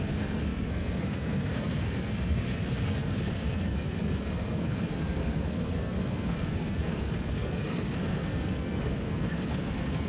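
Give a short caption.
Freight train of tank cars (an oil train) rolling past close by: a steady, loud noise of steel wheels running on the rails, unbroken as car after car goes by.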